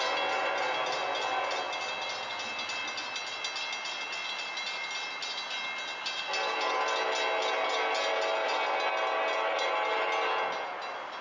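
Florida East Coast Railway freight locomotive's air horn sounding two long blasts, a chord of several tones, for a grade crossing: the first dies away about a second in, the second sounds from about six to ten seconds in.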